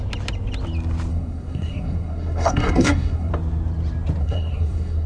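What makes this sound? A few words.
birds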